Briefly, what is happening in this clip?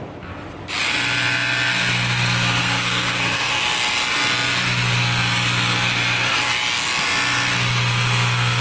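Handheld cordless electric scissors running and snipping through cloth.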